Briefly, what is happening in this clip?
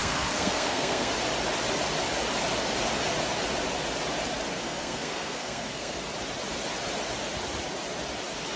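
Storm wind and heavy rain making a steady, dense rushing noise, swelling and easing slightly.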